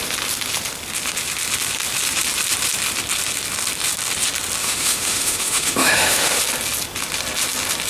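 Wet boar-bristle shaving brush rubbed back and forth over a Palmolive shaving stick: a faint, continuous scratchy rustle of bristles on soap as lather is loaded onto the brush.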